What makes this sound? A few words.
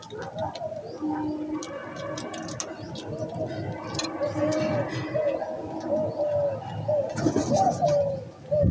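bird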